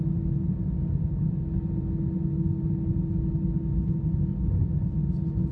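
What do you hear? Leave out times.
Cabin noise of an Airbus A320-214 taxiing, heard from a window seat over the wing: a steady low rumble from its CFM56 jet engines and the rolling wheels, with a steady hum held over it.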